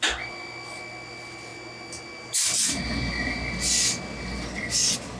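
Tailor's steam iron with a supply hose pressing wool cloth: a sharp clack with a ringing tone that lingers, then short hissing bursts of steam, two loud ones close together and two more about a second apart, over a low rumble as the iron works the cloth.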